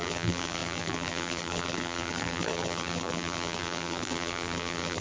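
Chicken pieces coated in curry powder sizzling in a pan: a steady hiss with scattered small clicks and pops.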